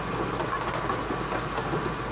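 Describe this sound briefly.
Bingo ball blower machine running steadily, the balls tumbling and clicking in the air stream, with a low steady hum underneath.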